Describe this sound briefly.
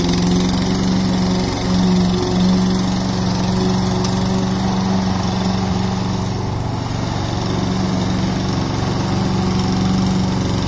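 Husqvarna petrol walk-behind lawn mower engine running steadily at a constant speed while the mower cuts long, thick grass.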